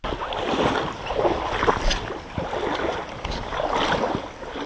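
River water gurgling and splashing over rocks in an uneven, shifting flow.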